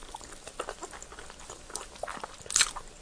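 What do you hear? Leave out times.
Close-up eating sounds of chewy, gelatinous spicy braised ox foot being bitten and chewed: wet, sticky mouth noises with many short, irregular clicks.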